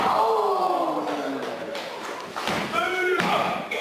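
A wrestler's body slammed onto the ring mat: one heavy thud right at the start. Spectators then shout and call out.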